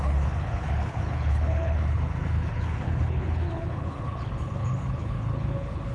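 Urban outdoor ambience: a steady low rumble of city traffic, with faint thin tones drifting in and out above it.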